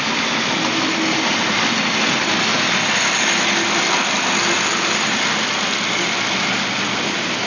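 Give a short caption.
Tri-ang 00 gauge model trains running on the layout: a steady whirr of the locomotive motors and the wheels rumbling on the track as a goods train and an express pass.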